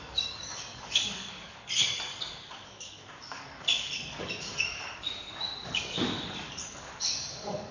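Table tennis rally: the ball clicking sharply off rackets and table, about one hit every half second to a second, each with a short bright ring.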